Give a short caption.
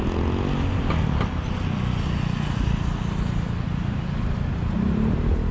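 Riding noise in city traffic on a Sur Ron electric dirt bike: a steady low rumble of wind and road.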